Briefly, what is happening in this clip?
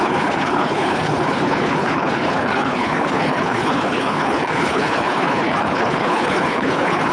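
Steady distant rumble of a Cessna Citation Latitude business jet's twin turbofan engines as it lands and rolls out, mixed with road traffic noise.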